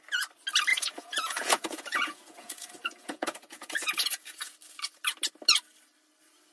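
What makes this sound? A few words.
hair brushing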